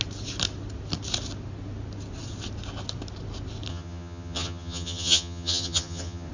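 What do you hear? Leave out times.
Postcard packaging being torn and peeled open by hand: scattered rustling, crinkling and tearing, with a few sharp crackles, over a low steady hum.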